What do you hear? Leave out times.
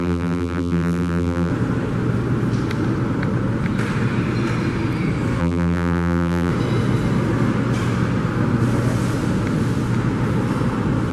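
Steady low rumble of an Airbus A320-family airliner's jet engines as it moves along the runway, muffled through the terminal's window glass.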